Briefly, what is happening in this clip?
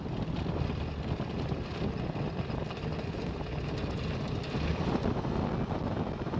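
Ultralight trike taxiing on a paved runway: its engine and propeller running with wheels rumbling over the asphalt, and wind buffeting the microphone throughout.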